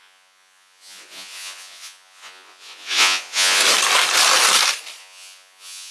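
Cardboard box handled and shaken with several small Tomica die-cast toy buses sliding and knocking around inside, a rough scraping rustle that builds and is loudest about three and a half to four and a half seconds in, then dies away.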